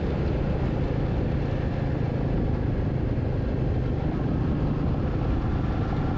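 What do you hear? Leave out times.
Royal Enfield Meteor 350's single-cylinder engine and exhaust, heard from on the bike while it cruises at a steady pace. The note rises and falls a little in pitch as the throttle changes.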